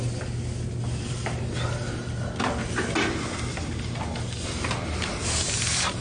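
Gym weight machine being worked through reps, its moving parts sliding and knocking, with one sharp knock about a third of the way in, over a steady low hum of the room.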